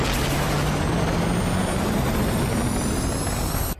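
Twin jet engines of an F/A-18 Super Hornet running at full power: a loud, steady rushing noise with a low hum and a thin high whine that both rise slowly in pitch. It cuts off suddenly just before the end.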